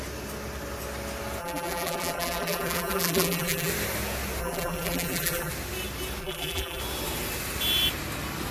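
Farm tractors in a convoy driving past one after another, their diesel engines swelling as each one goes by, loudest about three and a half seconds in. A short high-pitched sound comes near the end.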